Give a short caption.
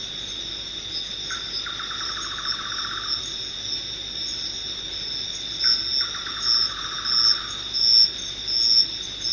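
Night-time insect chorus.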